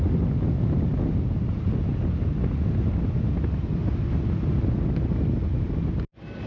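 Steady wind rushing over the microphone of a motorcycle riding along a highway. Near the end the sound cuts out for an instant, and a passing freight train comes in.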